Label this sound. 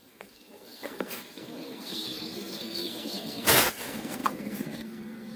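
air rifle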